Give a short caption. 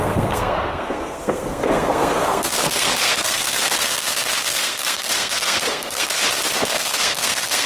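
Comet 'Breakdown' ground firework going off.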